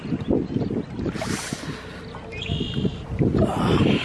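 Lake water splashing and lapping close to the microphone at the shoreline, in uneven bursts with a brief hissing splash about one and a half seconds in.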